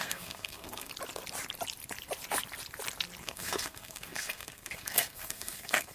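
Several bullmastiff puppies lapping and smacking at wet puppy mush in a pan: irregular soft wet clicks and slurps, with a few louder smacks. The puppies are being weaned onto their first solid food.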